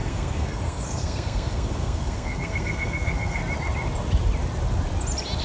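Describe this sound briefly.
Wild birds calling.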